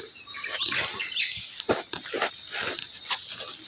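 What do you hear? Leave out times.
Forest ambience: a steady high insect drone under many birds chirping and calling. Leaves and stems rustle and brush, with footsteps, as someone pushes through undergrowth.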